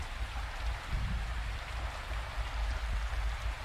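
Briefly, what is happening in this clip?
Steady rain-like hiss over a deep rumble.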